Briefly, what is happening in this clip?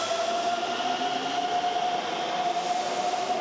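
Keikyu 600-series electric train pulling away from the platform, its motor whine rising slowly in pitch as it gathers speed over the rushing noise of the wheels.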